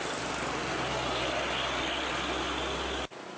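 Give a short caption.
Road traffic noise: a vehicle passing close by with a low engine hum.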